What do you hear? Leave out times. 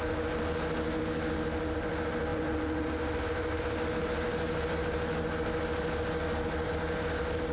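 Amphibious gyroplane in flight, its engine and propeller running steadily at cruise power: a loud, even drone with a strong low hum.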